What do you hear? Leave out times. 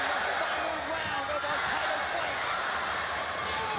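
Arena crowd and cornermen shouting and cheering, many voices overlapping, during a kickboxing exchange. Now and then there is the sharp smack of a strike landing.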